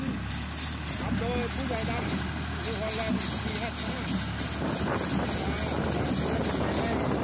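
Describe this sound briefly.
New Holland tractor's diesel engine running steadily under load as it tows a small square baler working through rice straw, getting somewhat louder as the rig draws closer.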